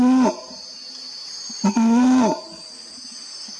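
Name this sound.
orangutan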